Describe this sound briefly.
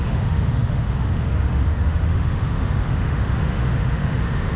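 Steady rumble of road traffic and vehicle engines.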